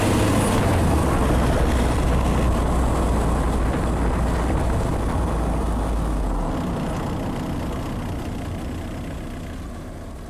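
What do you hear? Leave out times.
Car driving, heard through a phone microphone strapped to the front bumper.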